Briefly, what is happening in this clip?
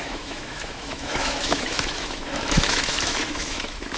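Trek Supercaliber mountain bike riding up a stony trail.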